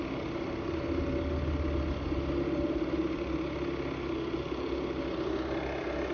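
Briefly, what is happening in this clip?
Benchtop pillar drill running with a steady motor hum while boring into a white board.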